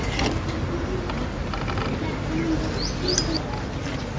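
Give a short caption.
Birds chirping.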